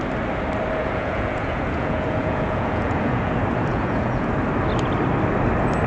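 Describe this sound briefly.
Boeing 777 jet engines at take-off power as the airliner climbs away: a steady rumble and hiss with a faint humming tone.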